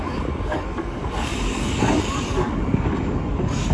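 Japanese D51 steam locomotive, No. 146, rolling slowly under compressed air: a steady hiss of its exhaust over a low rumble of the running gear on the rails.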